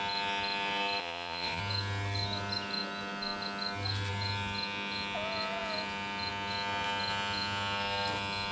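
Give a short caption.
Corded electric pet clipper running with a steady hum while clipping a cat's long fur.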